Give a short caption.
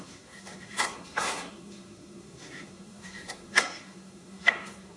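Kitchen knife cutting ripe jackfruit on a wooden cutting board: irregular soft knocks as the blade meets the board.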